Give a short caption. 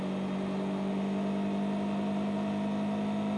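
Suzuki GSX-S150's single-cylinder engine running through its stock exhaust under way, a steady note that slowly rises in pitch.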